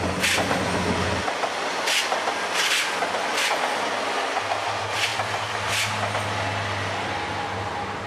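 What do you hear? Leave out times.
Renfe AVE high-speed train running past on the tracks: steady rolling noise with a series of sharp clicks from the wheels over rail joints.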